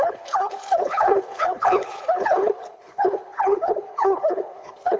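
Coonhounds barking treed: a rapid, unbroken run of short, choppy barks, several a second, the call that tells the hunters the raccoon is up the tree.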